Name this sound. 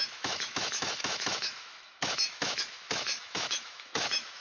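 rifle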